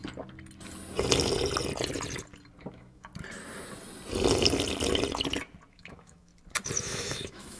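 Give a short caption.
A person drinking from a water fountain.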